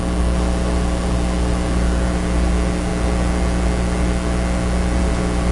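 Steady low electrical hum with a faint even hiss, and no other sound.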